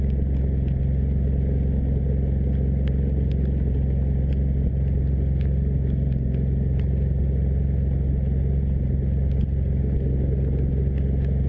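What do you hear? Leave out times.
John Deere Gator 855D's three-cylinder diesel engine running as the utility vehicle drives along a dirt track.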